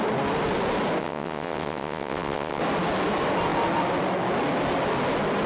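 Steady, loud din of a radio-controlled off-road race track, with the faint wavering whine of RC buggy motors running through it.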